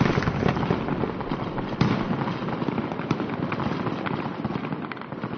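Fireworks display: dense crackling with many sharp cracks and bangs, slowly dying away toward the end.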